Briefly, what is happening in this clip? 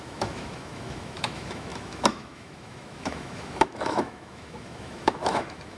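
Mini portable 505 sewing machine: a few sharp clicks and knocks.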